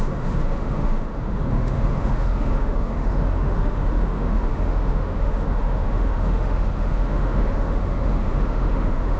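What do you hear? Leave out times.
Car driving along a road: a steady low rumble of engine and tyre noise.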